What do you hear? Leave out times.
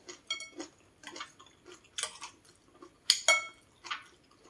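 A person eating: chewing and biting raw crunchy vegetables such as yardlong beans with many irregular sharp clicks, and now and then a spoon and chopsticks knocking against the soup bowl.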